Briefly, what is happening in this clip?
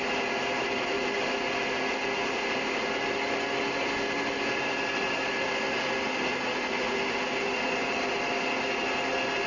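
Short Tucano's Garrett TPE331 turboprop engine and propeller droning steadily in flight.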